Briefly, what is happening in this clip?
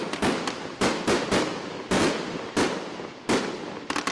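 A PC9290 «Professional» 578-shot firework cake (0.8", 1.0" and 1.2" shots) firing: a quick run of sharp bangs and crackling bursts.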